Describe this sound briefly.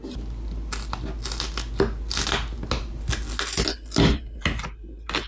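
Plastic pry pick working under a smartphone's glued plastic backplate: irregular clicks, crackles and tearing as the thick adhesive underneath lets go.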